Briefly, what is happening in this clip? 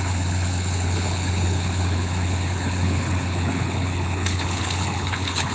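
JCB tracked excavator's diesel engine running steadily while it loads crushed stone into a dump truck.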